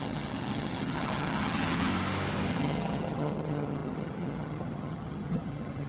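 A car driving past on the road, its engine and tyre noise swelling to a peak about two and a half seconds in and then fading. There is a short knock about five and a half seconds in.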